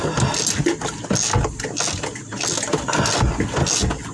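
Hand ratchet clicking and knocking in short, uneven strokes as it screws the new oil filter down onto its thread.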